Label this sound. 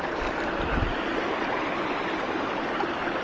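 stream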